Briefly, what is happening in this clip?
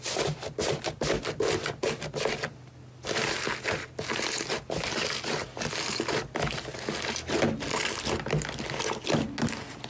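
Aluminium foil crinkling and tearing as hands peel it off a lump of slime, in dense irregular crackles.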